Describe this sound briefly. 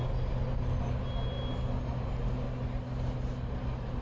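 GO Transit bilevel commuter train pulling away from the platform: a steady low rumble and hum of the train and its wheels on the rails, fading slowly as it recedes.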